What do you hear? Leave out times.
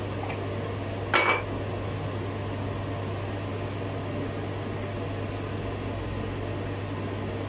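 Kitchen clatter: dishes, glassware and utensils clink and knock now and then, over a steady low hum.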